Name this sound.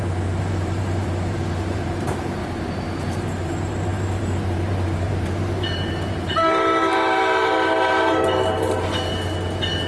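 train horn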